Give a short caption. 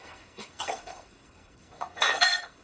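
Metal parts and tools being handled on a workbench: a string of irregular clinks, clatters and rubbing.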